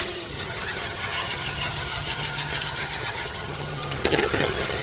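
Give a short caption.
Electric motors and drivetrains of radio-controlled scale crawler trucks whining as they climb a rutted dirt trail. The sound sits over a steady low hum.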